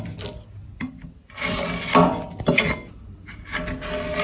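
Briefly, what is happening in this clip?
Metal scraper blade scraping thick built-up candle wax off the rim of a dipping tank, in three long scrapes.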